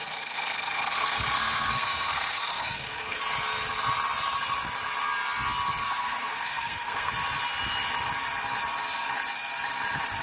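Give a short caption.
Angle grinder with a cut-off disc cutting through steel beams: a steady high whine over the harsh hiss of the disc biting into the metal.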